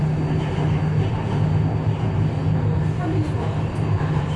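Incheon Subway Line 2 metro train running, heard from inside the front car as a steady low rumble and hum.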